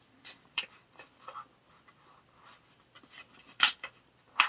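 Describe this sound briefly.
Photocards and album packaging being handled by hand: soft rustles and light clicks of card against card.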